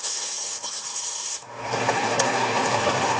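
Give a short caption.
Air-powered cut-off wheel grinding through the sheet-metal catalytic-converter shield under the car, its high hissing whine dipping and rising repeatedly as the wheel bites.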